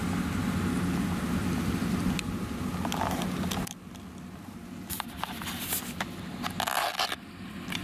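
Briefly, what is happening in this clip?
Claas Lexion 760 combine harvester with a corn header running at working speed, a steady low engine hum.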